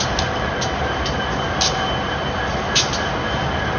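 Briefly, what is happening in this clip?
Union Pacific intermodal freight train rolling slowly past: a steady low rumble of the cars with frequent irregular sharp clicks and clanks from the wheels on the rail, over a faint steady high-pitched tone.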